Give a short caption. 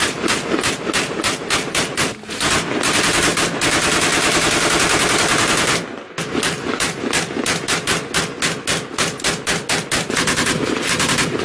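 Automatic rifle and machine-gun fire.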